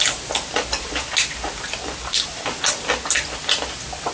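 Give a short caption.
Close-miked eating sounds: a metal spoon clinking on a glass bowl and scraping the pot, with chewing of fried rice. These come as many short clicks and taps throughout.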